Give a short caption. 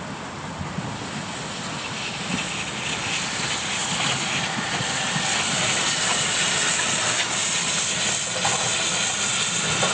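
BR Standard Class 4 2-6-4T steam tank locomotive 80072 passing with a train of coaches, giving off a loud steady hiss of steam mixed with the clatter of wheels on the rails.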